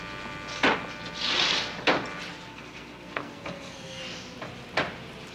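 A few sharp knocks of hard objects being handled, the first two with a short hiss between them and the last two further apart. Lighter clicks fall in between.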